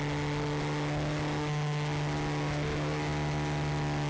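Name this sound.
model plane engine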